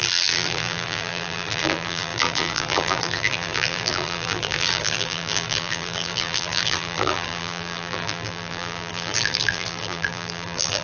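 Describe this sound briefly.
Water splashing and dripping in a shallow tub as plastic wind-up bath toys are handled and set paddling.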